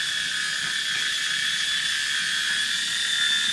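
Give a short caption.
Small electric motor of a motorised Brio wooden toy train whirring as it runs, wheels clicking sharply over the track joints.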